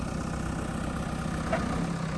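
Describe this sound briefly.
JCB backhoe loader's diesel engine working steadily, its pitch creeping up.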